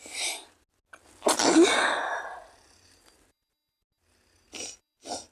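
A woman with a head cold sneezes once, hard: a quick breath in, then a loud sudden sneeze that trails off over about a second. Near the end come two short sniffs.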